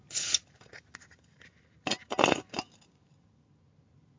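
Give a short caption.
Aerosol can of spray lithium grease, squirted through its straw nozzle in short bursts, mixed with clicks and rattles from handling the can.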